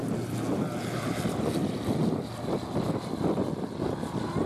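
Zenith CH701 STOL light aircraft's propeller engine running at full power as it climbs out just after takeoff, with gusty wind rumbling on the microphone.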